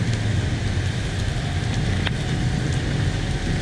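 Mutton karahi cooking in a wok over a high gas flame: steady sizzling over a low burner roar, with a sharp metal clink about halfway through.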